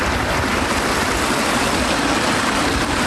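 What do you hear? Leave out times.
Stream water rushing through the narrow gap of a small concrete weir and down a rocky cascade, a steady loud rush, with wind buffeting the microphone.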